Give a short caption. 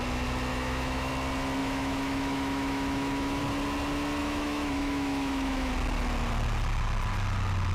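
A motorcycle at track speed, heard through wind noise on the camera microphone mounted low by the front wheel.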